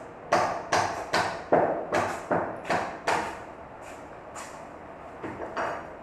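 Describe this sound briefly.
Hammer striking a chisel, cutting the recess for a lock into a wooden door.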